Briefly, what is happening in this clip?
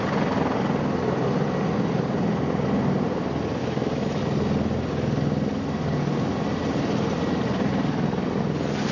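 CH-53E Super Stallion heavy-lift helicopter running, a steady drone of rotor and turboshaft engines with a faint high turbine whine.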